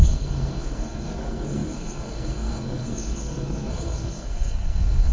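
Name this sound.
songbirds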